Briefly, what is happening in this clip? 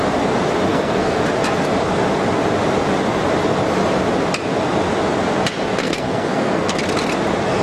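CNC shaping lathe turning a porcelain insulator.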